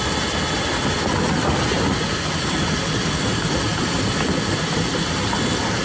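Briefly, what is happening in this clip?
Drill-driven rotary dryer-vent brush on a flexible rod, spinning inside the dryer duct and scrubbing out lint in a steady whir.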